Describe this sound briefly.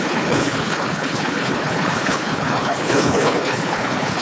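Steady rushing background noise of a factory assembly hall.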